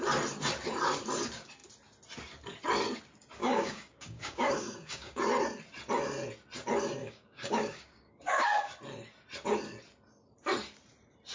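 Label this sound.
dog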